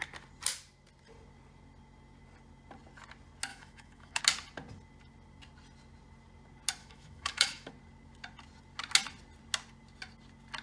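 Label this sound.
toy gun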